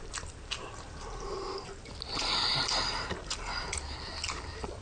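A man's faint breaths out through pursed lips, twice, with scattered mouth and lip clicks, after very spicy noodles that leave his mouth hot.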